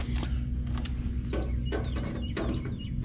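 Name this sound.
power drill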